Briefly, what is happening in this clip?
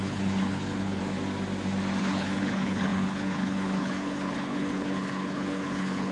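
Tyre retreading machine running steadily: a motor hum with the large tractor tyre spinning against the steel roller and the grinding noise of the rubber.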